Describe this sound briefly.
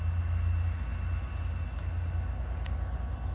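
Herzog self-propelled work train running away along the track.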